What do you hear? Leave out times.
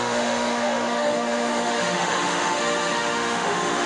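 Turboprop aircraft engines and propellers running in a steady, loud drone, a stack of steady tones whose pitch shifts slightly now and then.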